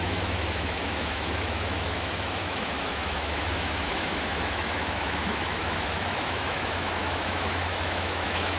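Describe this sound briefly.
Shallow rocky creek running over stones in a steady rush of water.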